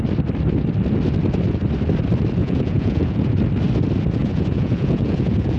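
Heavy wind buffeting on the microphone, a dense fluttering rumble that is the loudest sound, with an MV-22 Osprey tiltrotor flying under it, its rotors tilted up.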